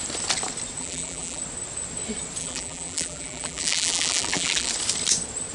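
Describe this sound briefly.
Dry sticks and leaf litter being handled: irregular sharp cracks and snaps of twigs, with bursts of dry rustling.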